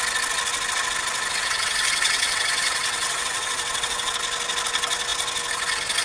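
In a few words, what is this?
sandpaper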